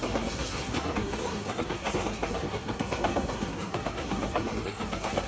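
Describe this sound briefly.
Meitetsu 2200 series electric train passing close by, a steady rumble of wheels on rail with a fast clatter over the rail joints.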